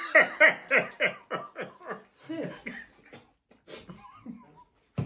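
A person laughing hard: a quick run of short 'ha' bursts, about three a second for a couple of seconds, then trailing off into softer, scattered chuckles.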